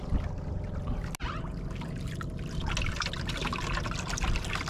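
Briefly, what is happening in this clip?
Sea water lapping and trickling against the hull of a small outrigger boat, with scattered small splashes over a steady low rumble.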